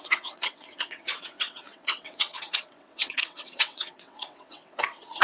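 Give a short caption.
Close-miked biting and chewing of a long spicy gluten strip (latiao).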